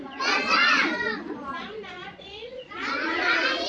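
Children's voices speaking together: a loud phrase about half a second in and another near the end, with quieter voices in between.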